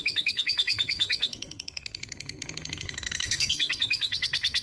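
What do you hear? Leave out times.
Lovebird ngekek.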